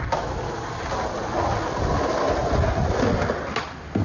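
Skateboard wheels rolling over rough asphalt, with a sharp click just after the start. Near the end comes the loud crack of the tail popping an ollie.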